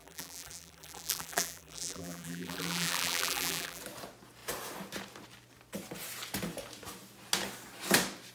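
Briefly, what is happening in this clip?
A cardboard shipping box being handled and opened by hand: irregular rustling, tearing and tapping of cardboard and tape.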